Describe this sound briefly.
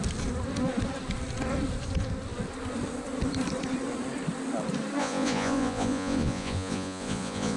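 Honey bees from an opened hive buzzing in large numbers: a dense, steady, slightly wavering hum. Occasional knocks come as the wooden hive frames and boxes are handled.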